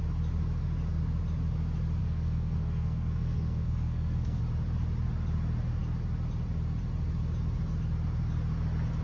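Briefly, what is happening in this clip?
Inside a 2016 Blue Bird Vision school bus under way: a steady low engine drone.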